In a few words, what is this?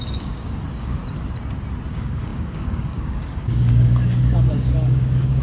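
traffic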